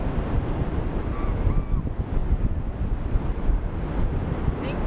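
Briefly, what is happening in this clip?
Steady wash of ocean surf with wind buffeting the microphone, and a few short voice sounds now and then.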